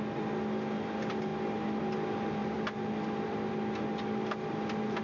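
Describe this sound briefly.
Boeing 747-217B flight-deck noise: a loud, steady mix of rushing air and engine noise with a steady hum, and a few faint clicks.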